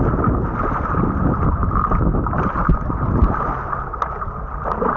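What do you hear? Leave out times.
Kayak paddle strokes and water sloshing and splashing against the hull on a choppy sea, with wind buffeting the microphone.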